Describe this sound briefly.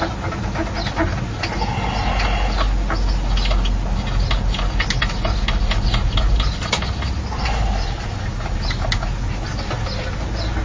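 Swab scrubbing over the solder side of a printed circuit board, a scratchy rubbing with many small clicks and short squeaks, as leaked capacitor electrolyte is cleaned off.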